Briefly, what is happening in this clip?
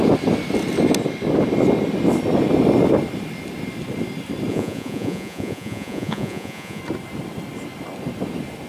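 Twin-turbofan engines of a Cessna CitationJet CJ3 business jet at taxi power.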